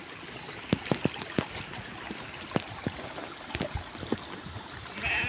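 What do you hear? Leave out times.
Flock of sheep grazing on stony ground, with many scattered light clicks of hooves among the stones.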